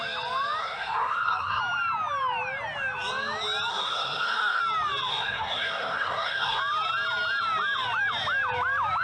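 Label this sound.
siren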